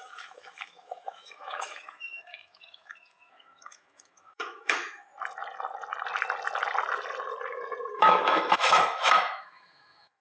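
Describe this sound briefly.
Chicken gravy bubbling in a pressure cooker while soaked basmati rice is stirred in with a wooden spatula, giving wet stirring and scraping with a few sharp clicks.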